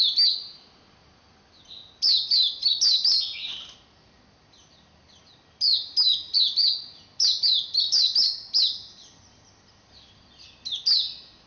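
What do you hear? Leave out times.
Caged white-eye singing.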